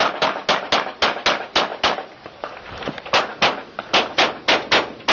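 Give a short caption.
Handgun fired in several fast strings of shots, each a rapid run of sharp cracks with short pauses between strings, as the shooter works through a practical-shooting stage.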